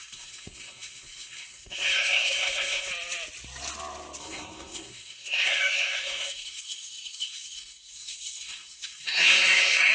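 A flock of sheep bleating as it trots past: three loud, wavering bleats and one lower-pitched bleat in between. Faint hoof steps on cobblestones run under them.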